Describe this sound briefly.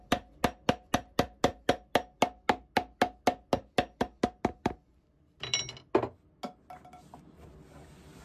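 Shoemaker's hammer tapping small nails through a boot's midsole into the welt, in short bursts of quick sharp taps with a slight ring.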